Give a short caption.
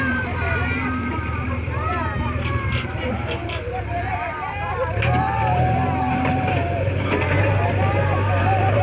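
JCB backhoe loader's diesel engine running steadily while its front loader bucket pushes soil.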